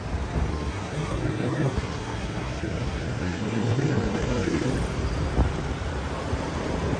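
Wind rushing over the microphone on top of the steady road and engine noise of a moving vehicle in traffic.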